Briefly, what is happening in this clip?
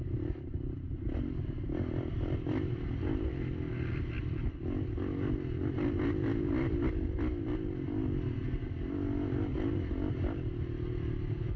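Race quad's engine running hard under throttle, heard from on board the machine. Frequent knocks and clatter come through as it crosses a rough dirt trail.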